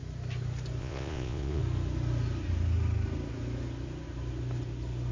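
A deep, low rumble that builds to its loudest about three seconds in and then eases off, with a couple of faint clicks about half a second in.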